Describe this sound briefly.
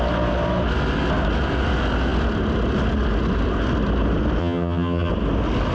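A non-wing 410 sprint car's V8 engine at racing speed, heard on board from the cockpit. Its pitch rises and falls as the throttle comes on and off through the corners.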